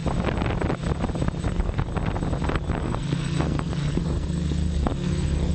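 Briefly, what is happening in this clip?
XAircraft Super X quadcopter's electric motors and propellers humming, heard close from the camera on board, the pitch wavering as the motor speeds shift. Gusts of wind buffet the microphone, and a thin high whine sits underneath.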